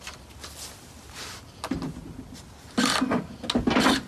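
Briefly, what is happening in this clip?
Scattered short scrapes and rustles of hands fitting a metal skirting track along the base of a house.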